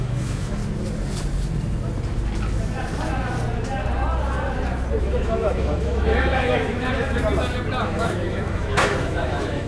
market day at Kallidromiou street, a friendly place, fruit and food sellers sind sometimes and communicate accross their stands. Short walk along the market course.
(Sony PCM D50, DPA4060)